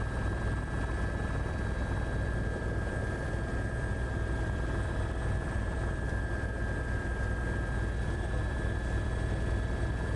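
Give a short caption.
Steady running noise of a vehicle: a low rumble with a few steady, unchanging high tones over it.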